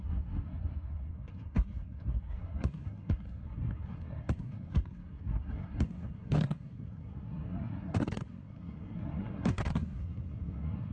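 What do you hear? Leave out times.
Aerial firework shells bursting over a continuous low rumble.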